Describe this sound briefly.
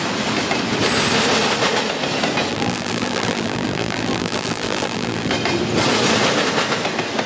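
A CSX double-stack container train's well cars rolling past: a steady rumble and rattle of steel wheels on rail, with regularly repeating wheel clicks over the rail joints.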